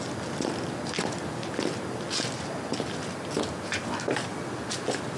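Heel strikes of 6-inch Pleaser Captiva-609 platform high heels on concrete: sharp clicks at an even walking pace, a little under two steps a second.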